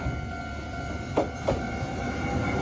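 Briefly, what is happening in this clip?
Japanese level-crossing warning bell ringing steadily at its normal tone while a Kōnan Railway electric train approaches and runs over the crossing.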